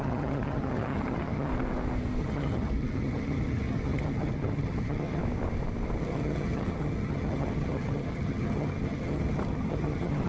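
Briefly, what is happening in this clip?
Wind buffeting a helmet-mounted camera's microphone while riding a Kawasaki Ninja 250, with the bike's parallel-twin engine holding a steady hum at an unchanging cruising pitch.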